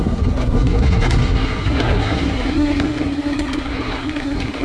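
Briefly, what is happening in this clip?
Wind rushing over the microphone during a bicycle ride, in gusts that rise and fall, with a steady hum underneath.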